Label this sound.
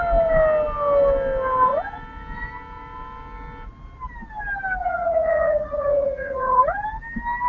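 siren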